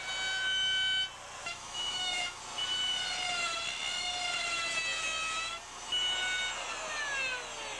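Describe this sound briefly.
Handheld router running with a high-pitched whine as it cuts out a surfboard's fin box through resin and fiberglass down to the foam.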